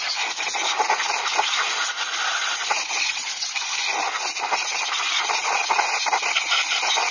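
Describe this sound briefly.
Air rushing through a hose nozzle held at a freshly tapped spark plug hole, clearing out swarf, with a steady hiss and some scraping of the nozzle against the metal.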